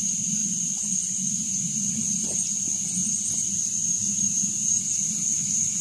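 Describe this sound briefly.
Steady high-pitched drone of an evening insect chorus, with a low steady hum underneath and a few faint clicks.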